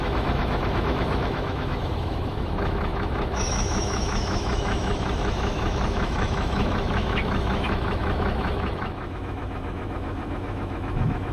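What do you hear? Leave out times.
Diesel engine of a DAF recovery truck idling, a steady, close rumble.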